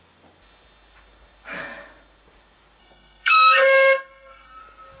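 A single loud blast of an air horn, under a second long, about three and a half seconds in, with a fainter tone trailing off after it.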